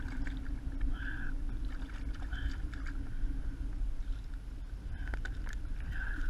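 Water lapping against a kayak hull with wind rumbling on the microphone. A few splashes and knocks come as a small striped bass on an umbrella rig is lifted from the water and swung aboard.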